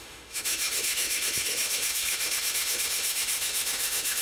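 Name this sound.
sandpaper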